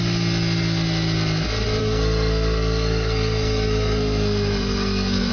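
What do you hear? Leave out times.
Ducati Panigale 899's V-twin engine under way, its pitch climbing and dropping off at each gear change.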